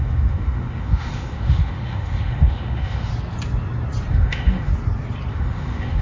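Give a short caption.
A dog yipping in short, high calls.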